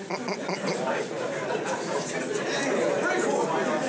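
Several people talking over one another in a large room, with a little laughter. It opens with a quick run of about five loud, sharp pulses within the first second.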